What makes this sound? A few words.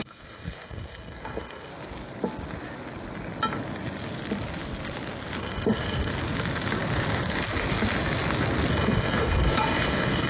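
frying steak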